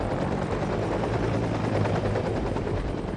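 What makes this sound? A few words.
helicopter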